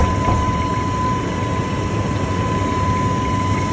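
Steady drone of running machinery with a thin, high, steady whine over it, and a single knock just after the start as the plastic control-board box is handled.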